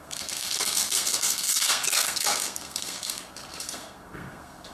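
Mosaic soccer trading cards being handled and sorted by hand: rustling and sliding of card stock for about three seconds, with a few sharper flicks, then quieter.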